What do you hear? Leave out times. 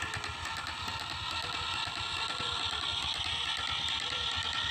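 Small motor of a PVC-pipe miniature walking tractor running, with a steady whine and a rapid, irregular ticking.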